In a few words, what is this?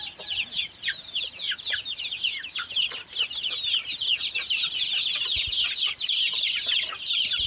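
chicks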